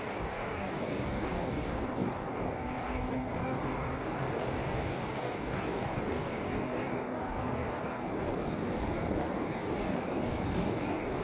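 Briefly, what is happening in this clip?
Sound recorded aboard a Multiplex EasyStar radio-controlled plane in flight: steady, loud wind rush over the onboard camera, with the electric motor and pusher propeller whining underneath.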